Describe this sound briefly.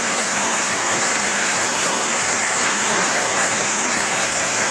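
Heavy rain pouring down steadily onto grass and pond water, a constant even hiss with no let-up.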